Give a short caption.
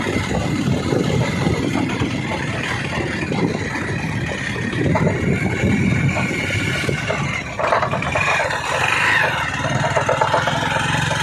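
A motor vehicle's engine running steadily, with mixed outdoor noise over it.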